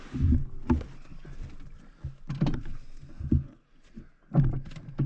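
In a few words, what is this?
dirt bike engine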